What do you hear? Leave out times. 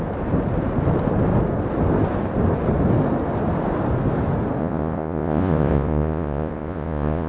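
Wind buffeting the microphone of a handlebar-mounted action camera on a moving bicycle.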